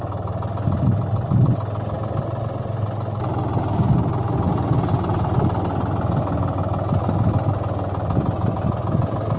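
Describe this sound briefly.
An engine running steadily at idle.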